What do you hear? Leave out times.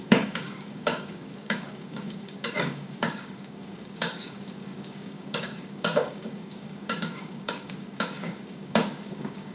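Stirring rice in a stainless steel pot.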